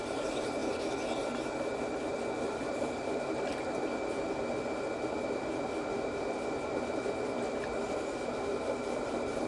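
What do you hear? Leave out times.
Large water-fed rotary grinding wheel running with a steady hum and trickling water, a steel Deba knife blade held against it to grind back the broken edge.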